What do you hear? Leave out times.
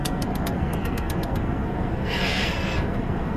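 Steady low hum inside a car cabin.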